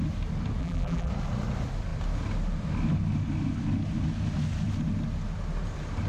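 Sport-fishing boat's engines running under heavy wind rumble on the microphone, cutting in abruptly a moment in.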